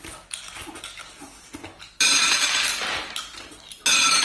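A metal skewer scraping and clinking against teeth as grilled oyster meat is pulled off it by mouth. It comes as two loud scraping strokes about two seconds apart, with faint mouth and chewing noises before them.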